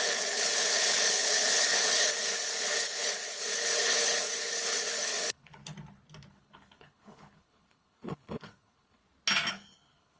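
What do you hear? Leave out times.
Wood lathe spinning while a hand-held chisel cuts into the turning wooden piece: a loud, steady scraping hiss over the motor's whine.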